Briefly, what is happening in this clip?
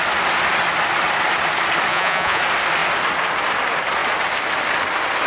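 Heavy downpour, the steady hiss of rain pouring down.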